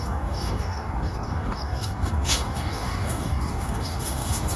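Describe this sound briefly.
Outdoor ambience: a steady low rumble with light rustling of dry leaves and grass as Weimaraner puppies move about, and faint high chirps.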